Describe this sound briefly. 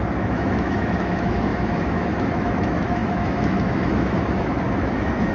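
Model train of double-stack container well cars rolling steadily along the layout track: a continuous rumble and clatter of small wheels on rail joints.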